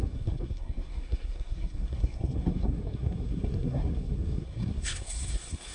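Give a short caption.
Wind buffeting the microphone in gusts, with water trickling from a small inflow.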